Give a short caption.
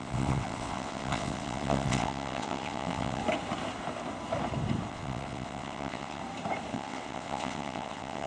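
John Deere 6155R tractor running under load as it pulls a five-furrow Kuhn plough, with a steady whine and the plough's frame and bodies clanking and ticking as the soil is cut and turned.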